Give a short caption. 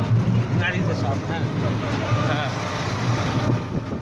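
A vehicle running along the road, heard from on board.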